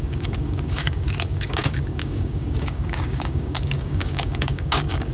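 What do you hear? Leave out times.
Stack of baseball trading cards being flipped through by hand, card stock sliding and flicking off the pile. It comes as irregular small clicks and snaps.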